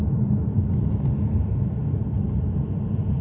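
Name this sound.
car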